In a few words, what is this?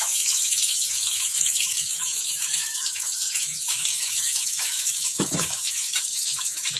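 frying pork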